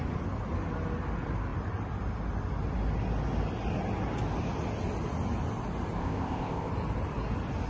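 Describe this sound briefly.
Steady city street traffic noise: cars and SUVs driving past on a multi-lane road, a continuous mix of engine and tyre noise.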